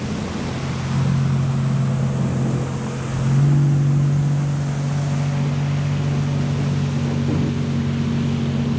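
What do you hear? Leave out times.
Sea-Doo jet ski engine running at speed on open water, a steady drone over the hiss of spray.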